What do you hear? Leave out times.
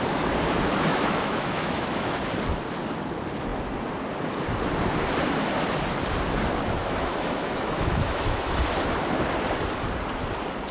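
Rushing whitewater of a steep, fast-moving mountain creek heard up close from a kayak running the rapids, with water buffeting the microphone.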